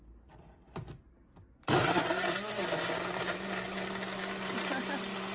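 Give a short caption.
Countertop blender blending a smoothie.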